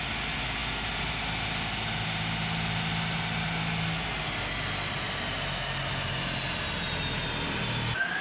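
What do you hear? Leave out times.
Ford F-150 Lightning's dual electric motors and the spinning dyno rollers whining as the truck runs at around 50 mph on a four-wheel chassis dyno.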